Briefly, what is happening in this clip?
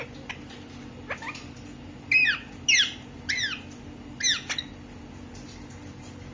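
Green parakeet calling in short bouts.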